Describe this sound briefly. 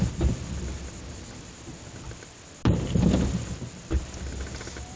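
Fireworks aerial shells bursting.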